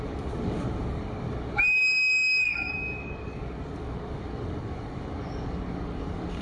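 A single high, steady whistle blast of just under a second, about two seconds in: the departure signal for a train. It sounds over the steady low rumble of a station platform.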